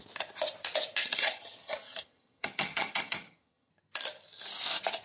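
A utensil scraping and knocking against a plastic container as freshly minced garlic is scooped out: quick runs of sharp clicks and scrapes in several bursts, with short pauses between.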